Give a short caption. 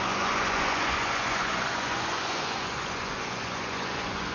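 Rescue helicopter flying low overhead: steady rotor and turbine noise with wind buffeting the microphone.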